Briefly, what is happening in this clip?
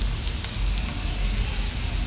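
Sausages sizzling faintly on a hot griddle plate, a steady hiss with scattered small crackles.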